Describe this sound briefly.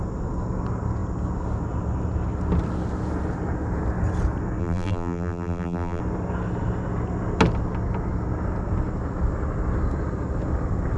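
A steady, low engine-like drone runs throughout.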